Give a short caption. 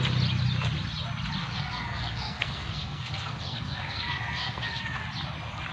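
Footsteps on grass and soil.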